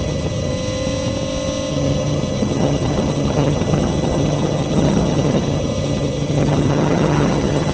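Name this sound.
quadcopter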